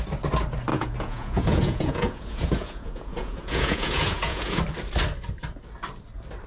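Aluminium soda cans knocking and clinking together as they are rummaged in a drink cooler, with rustling and several sharp knocks, the sharpest a little under five seconds in.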